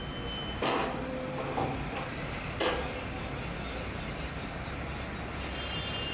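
Mini goods truck's engine idling, a steady low rumble, with two sharp knocks about a second and two and a half seconds in.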